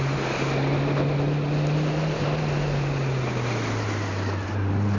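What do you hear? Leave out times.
Toyota Celica Gen 7's 1.8-litre VVT-i four-cylinder engine driven hard up a hill climb course, with wind noise. The engine note rises and falls repeatedly through the gears and bends.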